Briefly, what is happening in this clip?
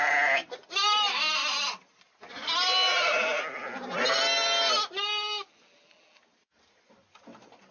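A young sheep, a hogget, bleating over and over.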